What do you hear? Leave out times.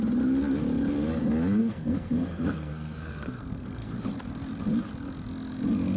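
KTM enduro motorcycle engine heard on board as it is ridden along a twisty dirt trail. The engine note climbs and drops several times as the throttle is opened and closed through the turns.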